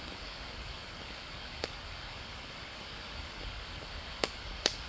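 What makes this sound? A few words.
campfire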